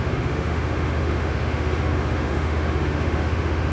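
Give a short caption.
Tractor engine running steadily while it pulls and drives a Fahr KH 4 rotary hay tedder turning cut hay, heard close up from the tractor.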